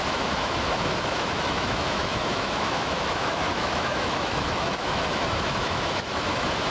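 Floodwater of Taughannock Creek pouring over a wide rock-ledge cascade, a loud, steady rush of water in spate after heavy rains, briefly dipping twice.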